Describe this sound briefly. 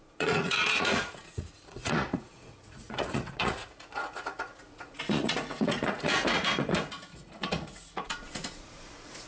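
Light knocks, clatter and scraping of white shelf boards being lifted and moved on a wall-mounted shelving unit.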